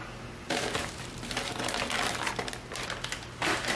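Brown kraft packing paper crinkling and rustling as hands rummage through a cardboard shipping box and lift parts out, in irregular crackly bursts starting about a second in, with a short louder rustle near the end.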